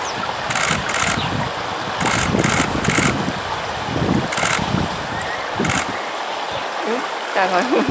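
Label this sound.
ambience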